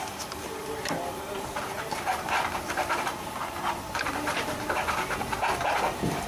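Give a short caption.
Paintbrush dabbing and scraping oil paint onto a stretched canvas: a series of short, uneven scratchy strokes.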